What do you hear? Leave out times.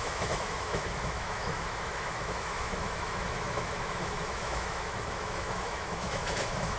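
Indian Railways express passenger train running at speed, heard from the side of a coach: a loud, steady rumble of wheels on rail and rushing air.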